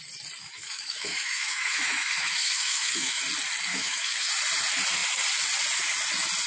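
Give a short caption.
Masala-coated Indian mackerel sizzling in hot oil in a frying pan as the fish are turned with a wooden spatula.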